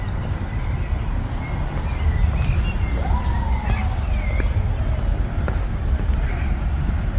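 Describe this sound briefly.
Outdoor ambience of songbirds chirping and whistling in short scattered phrases.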